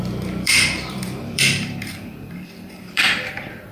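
Metal spoon clinking against a glass cup while stirring a powdered drink mix into water, three distinct clinks with a short ringing tail.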